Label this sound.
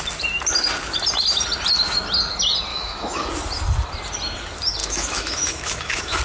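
birds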